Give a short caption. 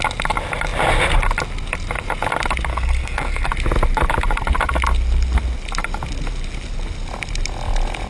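Underwater sound during a freedive: a steady crackle of sharp clicks, with swells of rushing water noise from the diver's movement.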